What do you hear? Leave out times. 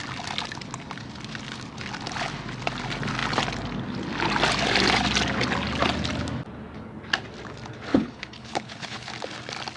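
Hands crumbling wet sand-cement chunks in a bucket of water: gritty crunching with sloshing, splashing and trickling water as crumbs and water stream back into the bucket.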